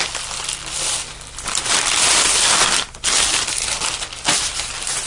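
Plastic mailer bags crinkling and rustling as they are handled and stuffed with clothes, loudest about two to three seconds in.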